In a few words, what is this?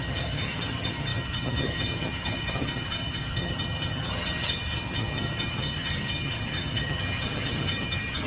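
passenger train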